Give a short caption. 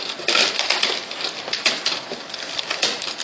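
Crinkling of a small clear plastic bag and irregular clicks of small plastic and metal toy parts being handled inside it.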